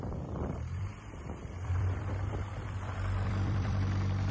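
Hitachi ZX26U-5 mini excavator's diesel engine running under hydraulic load as the machine turns and tracks. The engine note steps up about two seconds in and again a second later, then holds steady and loud.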